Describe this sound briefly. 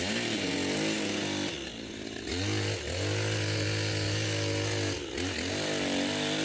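Pole hedge trimmer's small engine revving up and down over and over as the throttle is squeezed and released while cutting a shrub.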